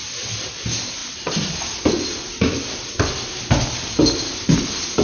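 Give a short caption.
Footsteps climbing a staircase.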